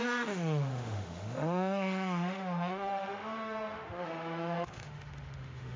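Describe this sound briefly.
Rally cars on a gravel stage, one after another, among them Volvo 240s: engines revving hard, pitch rising and falling through gear changes and lifts, with tyres scrabbling on loose gravel.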